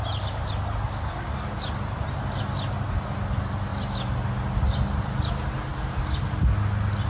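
Small songbirds chirping: short, high, sharp notes, about two a second, over a low steady hum. A single dull thud comes about six and a half seconds in.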